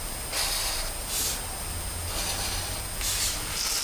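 Felt-tip permanent marker drawing short lines on paper: a few faint, soft scratchy strokes about a second apart.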